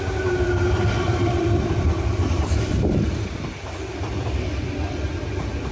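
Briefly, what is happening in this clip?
Tangara double-deck electric train pulling into the platform and slowing, with a heavy low rumble of wheels on rail.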